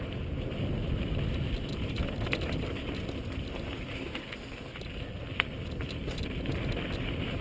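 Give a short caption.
Mountain bike riding over rocky singletrack, heard from a helmet-mounted camera: tyres rolling over dirt and rock with the bike rattling and sharp knocks over bumps.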